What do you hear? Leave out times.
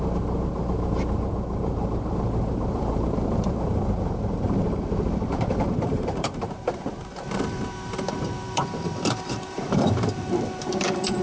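A 1978 Cessna 172's four-cylinder Lycoming engine idling, heard from inside the cabin.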